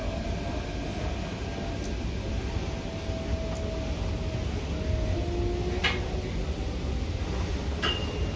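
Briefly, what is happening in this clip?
Hyundai Rotem K-Train electric multiple unit running at speed, heard from inside the carriage: a steady deep rumble of wheels on rail with a faint whine that drifts gently in pitch.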